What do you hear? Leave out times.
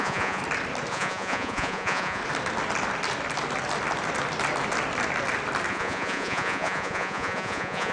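Audience applauding steadily, many hands clapping without a break.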